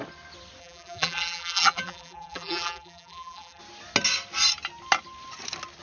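A cleaver chopping cooked goose on a wooden cutting board: several sharp chops, with scraping in between as the chunks are scooped up on the blade and slid into a pot.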